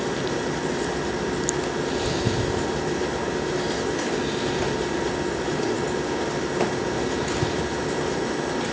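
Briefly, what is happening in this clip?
Steady background hiss with a faint hum, and a few faint light ticks.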